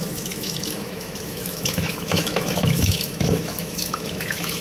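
Tap water running into a steel bowl of raw fish pieces as they are rinsed, with a few louder splashes and knocks a couple of seconds in.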